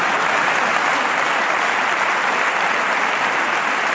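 Theatre audience applauding steadily after a comedy punchline.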